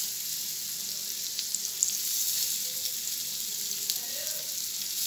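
Chicken kabab patties frying in shallow oil in a pan: a steady sizzling hiss with small crackles.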